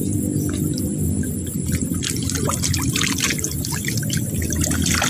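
Pond water sloshing around a person wading waist-deep, and water trickling and dripping off a woven fish basket as it is lifted out of the water. The drips grow busier from about two seconds in.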